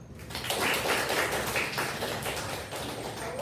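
A small group applauding with hand claps, starting about half a second in and easing off near the end.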